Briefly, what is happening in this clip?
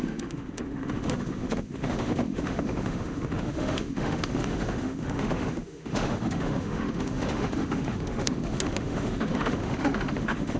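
Wind rushing over the microphone of an electric mountain bike ridden along a dirt forest trail, with frequent short knocks and rattles from the bike going over bumps.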